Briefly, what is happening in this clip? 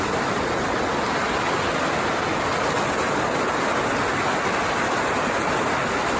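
Ocean surf: small waves breaking and washing in on a beach, a steady rush that swells with each wave.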